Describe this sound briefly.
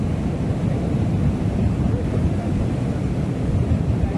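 River in flood: fast, muddy water rushing steadily past and against an eroding earth bank.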